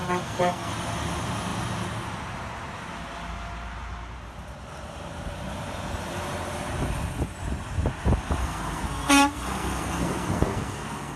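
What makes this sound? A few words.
truck air horn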